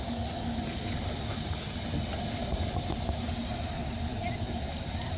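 Narrow-gauge steam locomotive standing at the platform: a steady low rumble and hum, with a few sharp clanks about two and a half seconds in and faint voices in the background.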